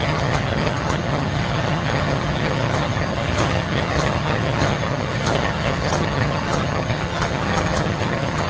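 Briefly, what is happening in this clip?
Motor-driven compost trommel running: the wire-mesh sifting drum turns with a steady hum, compost tumbling and rattling inside it with scattered sharp clicks, and a bristle brush rubbing against the outside of the screen to keep the mesh from clogging.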